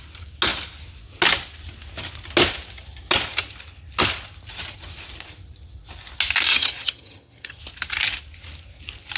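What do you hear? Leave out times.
Crisp water hyacinth stalks being snapped apart by hand.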